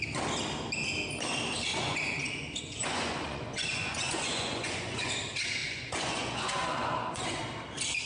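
Badminton rally: a quick series of sharp racket hits on the shuttlecock, under a second apart, with shoes squeaking on the court floor and crowd chatter underneath.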